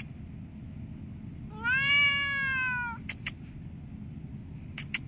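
A domestic cat gives one long meow about one and a half seconds in, rising a little in pitch and then falling away. Pairs of short, sharp clicks come at the start, just after the meow and near the end.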